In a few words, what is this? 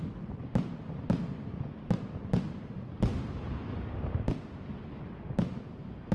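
fireworks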